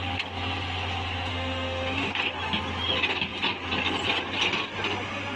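L&T-Komatsu PC200 hydraulic excavator's diesel engine running steadily under load. From about one and a half seconds in, irregular scraping and clattering of the bucket digging into dirt and stones.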